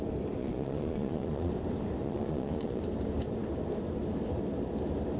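Steady engine drone and runway rumble of a Saab 2000 turboprop airliner rolling along the runway after landing, with its Allison AE 2100 turboprops and propellers heard from inside the cabin.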